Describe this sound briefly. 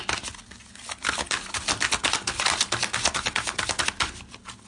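A Royo Tarot deck being shuffled by hand.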